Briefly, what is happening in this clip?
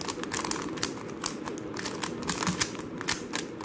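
Plastic 3x3 speed cube turned fast by hand: a dense, continuous run of sharp clicks and clacks as the layers snap round. These are repeated executions of the J-perm algorithm.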